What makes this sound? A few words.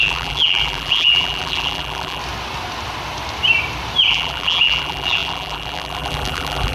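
songbird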